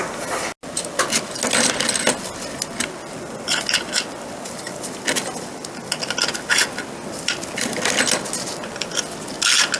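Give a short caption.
Handling noise from assembling a small compressor: steel rods and cylinder sleeves being fitted into a 3D-printed plastic block, with scattered clicks, taps and light scraping.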